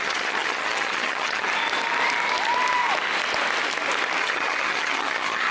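An audience of schoolchildren applauding steadily, with a few high voices calling out over the clapping.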